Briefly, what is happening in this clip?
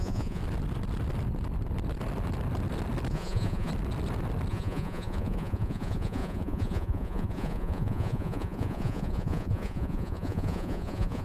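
A car driving along a paved road: a loud, steady rumble of engine, road and wind noise.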